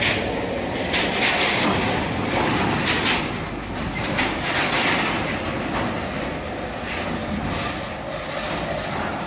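Loaded car-carrier truck driving onto a ferry's steel ramp, its wheels clanking over the metal plates in an irregular run of knocks over a steady engine and rolling noise.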